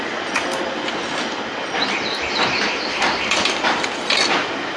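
Tape being pulled and pressed around the wires at the end of an LED tube light's shell: scattered crackles and small clicks, the sharpest a little past three and again past four seconds, over a steady hiss.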